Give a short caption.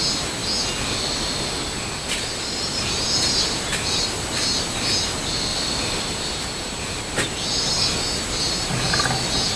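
Robust cicadas (minmin-zemi) singing.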